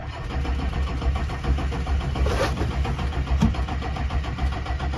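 Chevrolet Duramax diesel V8 being cranked over by its starter in an even, pulsing rhythm without firing, on a weak battery after air was bled from the fuel filter. A sharp click is heard about midway.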